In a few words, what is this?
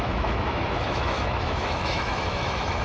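freight train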